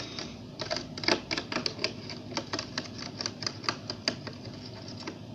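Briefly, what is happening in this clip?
Metal spoon clicking and scraping against a thin clear plastic tray as it stirs a glue, water and body-lotion slime mixture: irregular light taps.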